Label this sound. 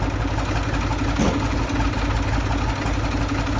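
tractor engine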